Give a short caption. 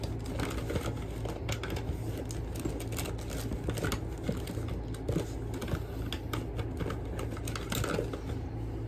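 A steady low hum.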